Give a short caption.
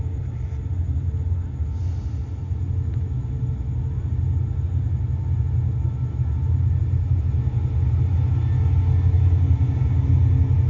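Diesel locomotive hauling a passenger train as it approaches and pulls in alongside the platform: a low engine rumble that grows steadily louder as it nears.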